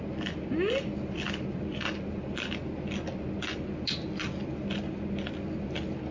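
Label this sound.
eating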